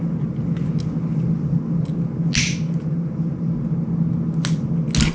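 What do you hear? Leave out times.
A handful of short, sharp clicks and taps from fingers working on a small FPV drone and its parts.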